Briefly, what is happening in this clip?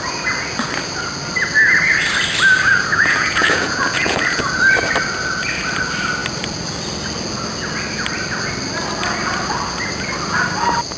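Birds chirping in short bursts over a steady, high insect drone.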